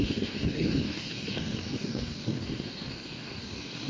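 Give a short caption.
Oil sizzling in a frying pan as halved spiny lobsters fry.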